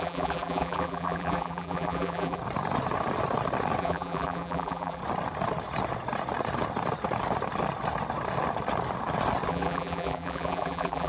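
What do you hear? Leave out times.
Shopping cart rolling over parking-lot asphalt: the wheels and the wire basket rattle loudly and steadily, picked up by a camera riding in the cart.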